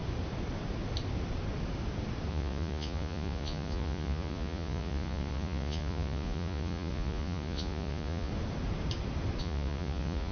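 Computer mouse button clicked about eight times at irregular intervals, some in quick pairs, as an image is dragged and resized on screen. The clicks are faint over a low steady hiss.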